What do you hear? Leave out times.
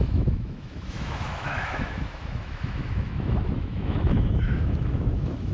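Strong gusty wind buffeting the microphone in a heavy low rumble that rises and falls, with small waves lapping on a gravel shore underneath.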